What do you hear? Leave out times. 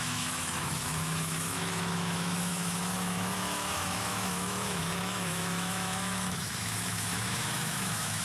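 Several demolition derby car engines running and revving up and down at once, their pitches rising and falling independently.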